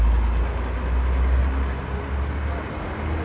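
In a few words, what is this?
traffic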